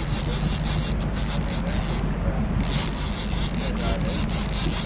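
Fishing reel's drag paying out line in a fast high rasp as a hooked sturgeon pulls, breaking off for a moment about two seconds in. The boat's 350 engine runs low and steady underneath.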